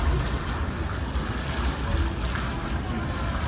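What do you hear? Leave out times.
Wind rumbling steadily on the phone's microphone at a high open rooftop, with faint distant voices mixed in.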